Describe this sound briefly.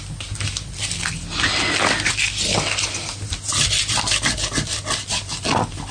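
Hands pressing, smoothing and handling sheets of decoupage paper on an envelope: faint, irregular paper rustling and crackling, with a few sharper crackles.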